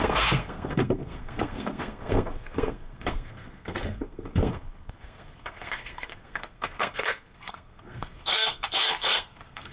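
Irregular clicks, knocks and rattles of hand tools being handled and a cordless DeWalt power tool being set up, with three short squeaks about eight and a half seconds in.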